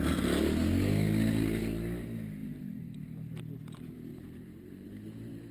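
Motorcycle engine running close by, loudest in the first two seconds as its pitch falls, then settling to a quieter steady run. A few light knocks come in the second half.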